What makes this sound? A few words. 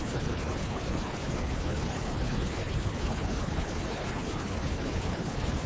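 waterfall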